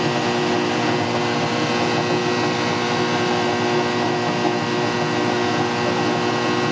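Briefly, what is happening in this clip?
Steady hum of powder-coating equipment running, with several fixed tones over a soft hiss, unchanging throughout: the booth's exhaust fan and the air-fed electrostatic powder gun spraying.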